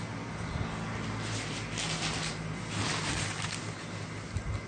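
Low steady hum with a few soft rustles and knocks, about two seconds in and again around three seconds in.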